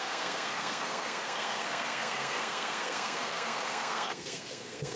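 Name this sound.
crawling person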